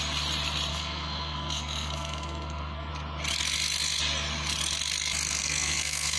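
Tools chipping and scraping the concrete top of a bridge bearing pad to roughen it, a raspy scratching that swells louder about three seconds in and again near the end. A steady low machine hum runs underneath.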